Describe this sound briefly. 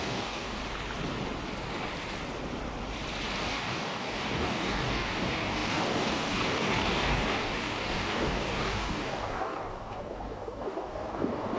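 Gentle waves on a lake shore.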